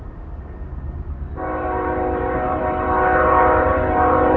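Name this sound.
train horn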